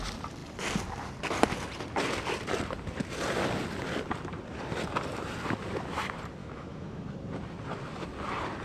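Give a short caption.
Dry leaves rustling and crunching underfoot while a backpack is lifted and swung on, with pack fabric and straps shuffling.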